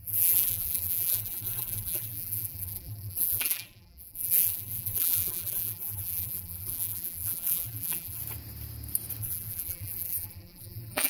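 A plastic bag rustling and crinkling as a hand rummages through it for washers.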